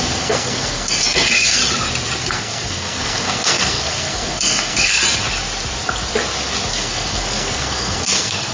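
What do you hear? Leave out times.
Khari puris deep-frying in hot oil in a steel kadhai with a steady sizzle, while a perforated steel slotted spoon scrapes and clinks against the pan several times as the puris are turned.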